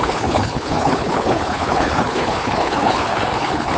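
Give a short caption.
Rumble and rush of a moving vehicle on the road, with wind buffeting the microphone.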